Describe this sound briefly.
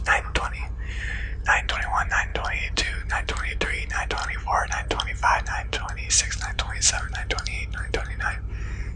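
A man whispering numbers one after another, counting aloud in the nine hundreds, with a steady stream of short whispered words and crisp 's' sounds.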